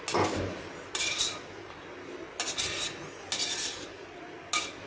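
Kitchen knife blade scraping across a wooden board in short strokes, lifting cut strips of dough off it: about five faint scrapes, a second or so apart.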